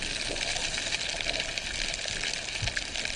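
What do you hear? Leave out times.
Dense underwater crackling like frying fat, the snapping-shrimp crackle of a tropical coral reef.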